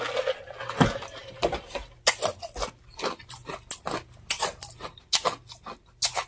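A man drinking from a large mug, with soft sipping and swallowing at first. From about two seconds in come a string of sharp, wet lip smacks and mouth clicks.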